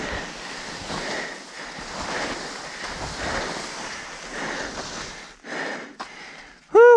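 Wind noise on an action camera's microphone, swelling and easing, dies down a little before the end. Near the end a person gives one short, loud whoop that rises and falls in pitch.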